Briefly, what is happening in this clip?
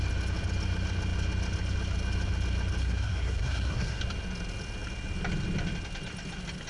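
Cessna 172's piston engine idling, heard from inside the cockpit.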